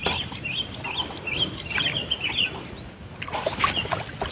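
Small birds chirping: a rapid run of short, high calls through the first half, with scattered chirps and a few faint clicks later.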